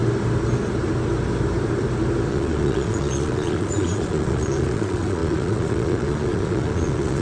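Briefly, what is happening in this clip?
Ruby-throated hummingbirds giving brief, scattered high chips over a steady low background hum.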